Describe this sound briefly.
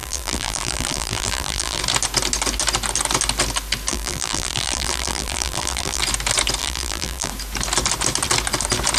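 Rapid, continuous typing on a computer keyboard, a dense stream of keystrokes at speed-test pace of around 130 words per minute. The typing breaks off for a moment only a few times.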